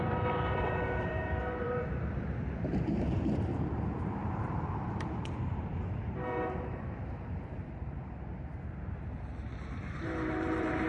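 Diesel locomotive's multi-chime air horn: a long blast that ends about one and a half seconds in, a short blast near the middle, and another long blast starting near the end, the pattern sounded for a grade crossing. Underneath is the steady low rumble of the approaching train.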